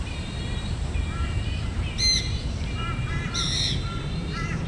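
Several birds calling: short chirping notes repeat throughout, with two loud harsh calls about two and three and a half seconds in, over a low steady rumble.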